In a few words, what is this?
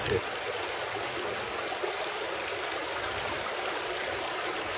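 stream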